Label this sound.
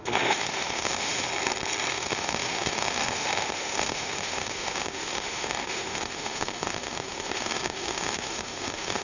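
welding arc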